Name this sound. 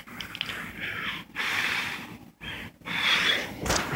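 paper rustling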